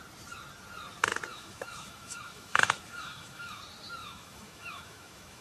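Birds chirping and calling faintly in the trees over a river, with two short, louder rattling bursts about one and two and a half seconds in.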